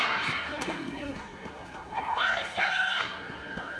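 Starting pistol fired for a 400 m race, a sharp loud bang at the very start with a noisy tail, followed by spectators cheering and high voices shouting about two seconds in.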